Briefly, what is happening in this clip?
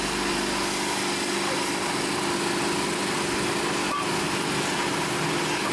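Steady running noise of the machinery on an instant-rice extrusion processing line: a loud, even mechanical noise with several constant hum tones underneath, unchanging throughout.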